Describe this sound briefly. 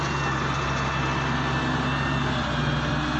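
Diesel engine of a Daewoo wheeled excavator running steadily under load, with a high whine that slowly rises and falls as the boom and bucket work.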